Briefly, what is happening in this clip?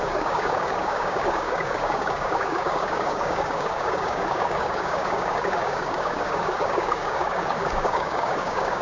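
Flowing river water rushing steadily, an even unbroken wash of sound.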